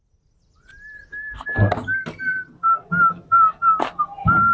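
A person whistling a tune, starting after about a second of silence: a run of short notes stepping down in pitch, then one long held note near the end. Several sharp knocks sound between the notes.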